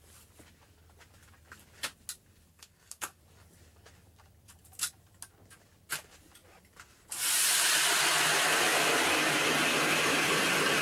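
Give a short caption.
Power ice auger drilling a hole through lake ice.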